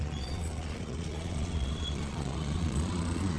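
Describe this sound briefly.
Street traffic.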